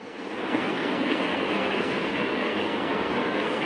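A steady, dense rushing noise that swells during the first second and then holds level, with no voice in it.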